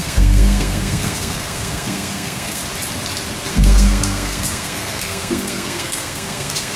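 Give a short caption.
Steady rain, with scattered drips and patters, over a looped soundtrack.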